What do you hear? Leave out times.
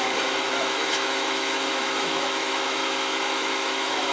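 Steady electric motor hum with several fixed tones over an even hiss, unchanging throughout.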